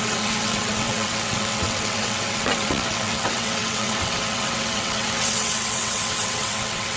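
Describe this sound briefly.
A wood lathe's motor runs with a steady hum while a turning tool is held against the spinning wooden egg.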